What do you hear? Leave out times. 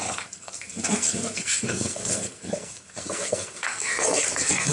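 English bulldog snuffling and snorting noisily as it sniffs and licks at the floor.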